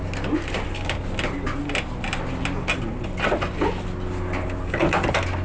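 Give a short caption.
Screwdriver tip scraping and clicking against the plastic drain pump filter cap and housing of a Samsung front-loading washing machine.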